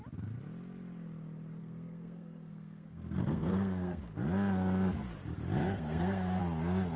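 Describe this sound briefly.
Snowmobile engine running.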